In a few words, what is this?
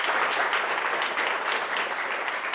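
audience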